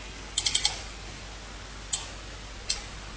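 Computer mouse clicking: a quick cluster of sharp clicks about half a second in, two single clicks, and another quick cluster near the end.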